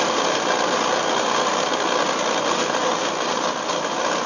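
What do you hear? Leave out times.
Lathe running steadily while a twist drill bit held in the tailstock bores into a spinning metal rod, with a constant mechanical noise from motor and cut.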